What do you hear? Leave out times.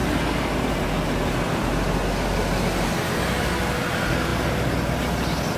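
Steady street traffic noise, with motorbikes and cars passing along the road.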